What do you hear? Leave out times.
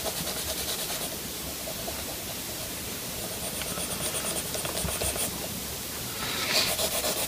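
Orange Crayola coloured pencil shading on paper, held flat and rubbed in quick, even back-and-forth strokes.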